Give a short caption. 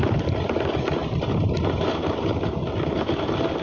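A car driving on a hill road, its engine and road noise a steady rumble.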